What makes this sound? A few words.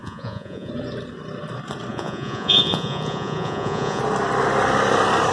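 vehicle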